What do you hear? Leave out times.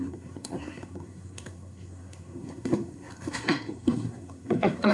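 A cardboard box being opened by hand, with irregular rustling, scraping and tearing of cardboard and plastic packaging as an item is pulled out.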